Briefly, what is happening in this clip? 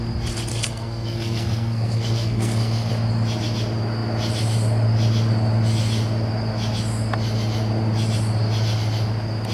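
A loud chorus of night-singing insects: a steady high trill with short, raspy calls repeating over it. Under it runs a steady low hum.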